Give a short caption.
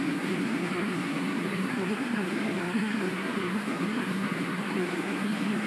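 Steady, unbroken rushing of river water picked up by an outdoor webcam microphone, with no separate splashes standing out.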